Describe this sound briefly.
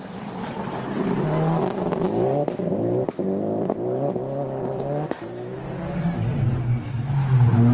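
Rally car engines at full throttle on a stage, growing louder as a car approaches. The revs climb through the gears with short dips at each shift.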